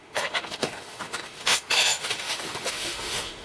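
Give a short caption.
Cardboard shipping box being opened by hand: a knife scraping and slitting the packing tape.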